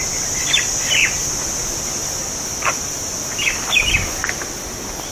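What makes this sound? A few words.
insects and birds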